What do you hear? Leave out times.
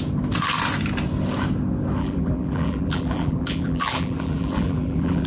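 Close-up eating sounds: crunchy food being bitten and chewed.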